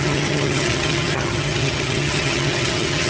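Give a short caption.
White radish (daikon) sticks sizzling as they stir-fry in a hot, oiled frying pan, over a steady mechanical hum.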